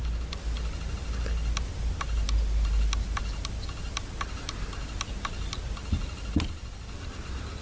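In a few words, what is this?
ticking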